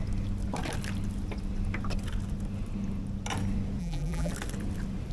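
Crappie being unhooked by hand: a few small clicks and wet handling sounds over a faint, steady low hum.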